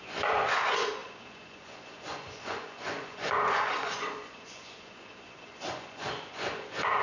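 Chef's knife slicing through a peeled round eggplant, the blade striking a terrazzo countertop. Three louder cuts about three seconds apart, each a sharp knock followed by a short scraping rasp, with softer sawing strokes between them.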